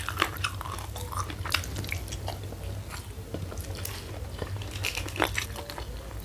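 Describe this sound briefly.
Close-miked crunching and chewing of crispy fried mushroom and raw vegetables: an irregular run of crisp crackles and bites, one after another.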